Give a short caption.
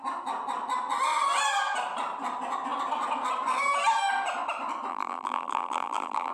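A flock of chickens clucking continuously, many calls overlapping.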